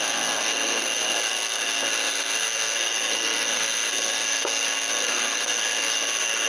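Steady hiss with a faint high-pitched whine from the recording itself, and one sharp click a little under four and a half seconds in.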